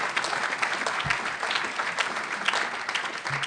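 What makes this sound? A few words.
applause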